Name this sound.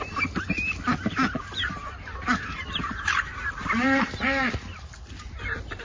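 chicken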